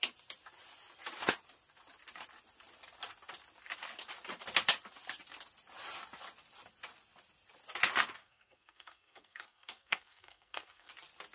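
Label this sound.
bamboo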